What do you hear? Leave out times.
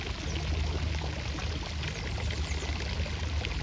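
Steady rush of flowing water, with a low rumble underneath.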